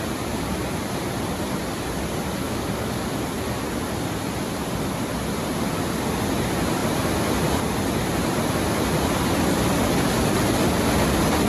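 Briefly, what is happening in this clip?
A steady, even rushing noise that grows slowly louder.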